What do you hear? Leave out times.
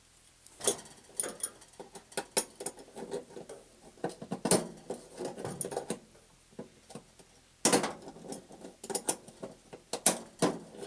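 Pliers working the hose clamp on a front-load washer's drain pump.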